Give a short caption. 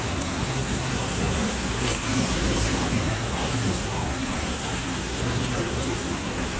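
Steady rushing outdoor background noise, with a few faint crackles.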